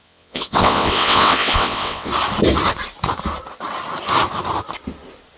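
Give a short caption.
Handling noise from a steel bolt wrapped in cloth, rustling and shifting in the hands.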